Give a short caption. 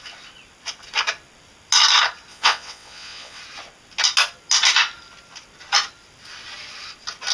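Steel parts and a hand wrench clinking and clanking as a bolt is worked and steel tubes are handled: irregular sharp metallic clicks, some in quick pairs.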